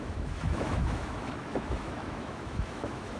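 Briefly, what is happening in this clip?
Small waves breaking and washing up a sandy beach.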